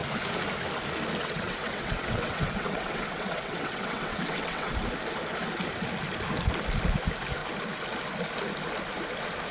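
Shallow mountain creek running faintly over cobbles, with a few soft low bumps about six and a half seconds in.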